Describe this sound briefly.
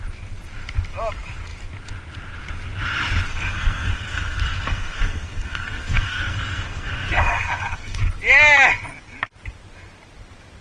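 Mountain bike descending a rough dirt trail: steady rumble and rattle of tyres and bike over the ground, with wind buffeting the helmet camera's microphone. A voice gives a short cry a couple of times.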